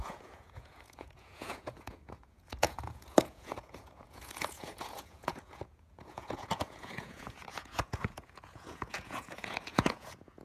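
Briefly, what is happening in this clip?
Thin cardboard toy box being torn and pried open by hand: irregular tearing and crackling with many sharp clicks.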